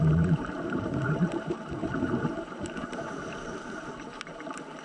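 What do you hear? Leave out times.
Scuba diver breathing through a regulator underwater.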